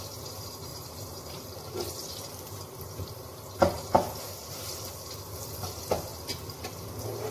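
Puri deep-frying in hot oil, a steady sizzle. Metal tongs clink sharply against the pot twice about three and a half seconds in, with a few lighter taps later.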